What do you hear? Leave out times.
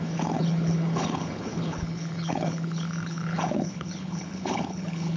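A dog breathing hard through its nose while swimming with a ball in its mouth.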